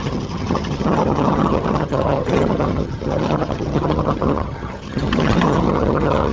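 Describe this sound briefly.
Whyte E180RS electric mountain bike descending a dirt singletrack: knobbly tyres rumbling over soil and roots, with frequent irregular knocks and rattles from the bike as it hits bumps.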